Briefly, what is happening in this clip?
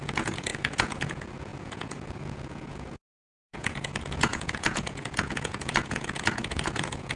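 Fast typing on a GMMK Pro mechanical keyboard fitted with Everglide Aqua King linear switches: a rapid, uneven stream of keystroke clacks.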